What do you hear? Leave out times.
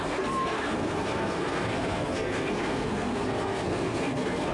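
Passenger train heard from onboard, rolling steadily along the track: a continuous running noise of steel wheels on rails with scattered clicks.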